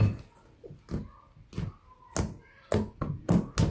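Fluffy slime made from school glue and shaving cream being squeezed and poked by hand in a glass bowl, giving a string of short squishing pops that come faster in the second half.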